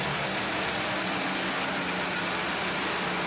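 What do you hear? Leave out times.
Diesel-electric locomotive R133 running as it draws a train of passenger carriages in along the platform.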